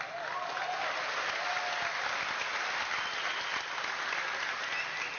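Audience clapping in response to a punchline, with a few voices rising over the applause in the first couple of seconds.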